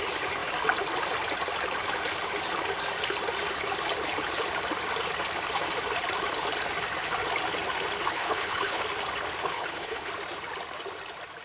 中路坑溪, 埔里鎮桃米里, Taiwan - Bird and Stream
Bird sounds, small Stream
Zoom H2n MS+XY